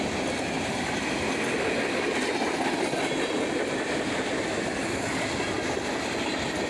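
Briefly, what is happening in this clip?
Freight train's tank cars and covered hoppers rolling past, their steel wheels making a steady rumble on the rails.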